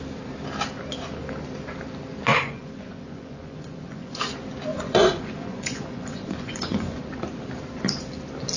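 A person chewing food: faint wet mouth clicks and chewing, with two louder sharp clicks about two and a half and five seconds in.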